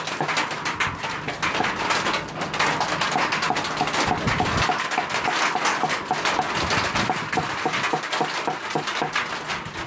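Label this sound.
cleaver chopping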